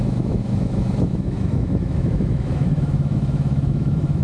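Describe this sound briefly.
Kawasaki Z650's parallel-twin engine running at a steady cruise under heavy wind rush on the microphone.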